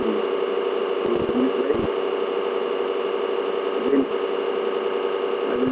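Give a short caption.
Steady electrical hum and hiss in the recording, with a few faint short clicks scattered through.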